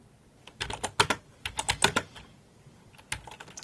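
Typing on a computer keyboard: a quick run of keystrokes about a second in, then a few scattered key presses near the end.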